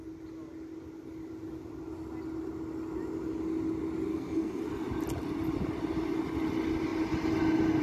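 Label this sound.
electric train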